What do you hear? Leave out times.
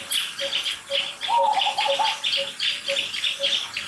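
Birds and insects.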